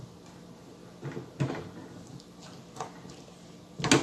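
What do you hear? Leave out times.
Silicone spatula scraping and knocking against a non-stick frying pan as reheated rice is stirred and mashed to break up clumps.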